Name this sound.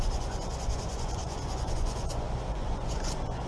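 sandpaper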